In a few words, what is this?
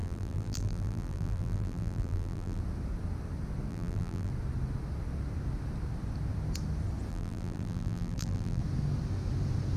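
traffic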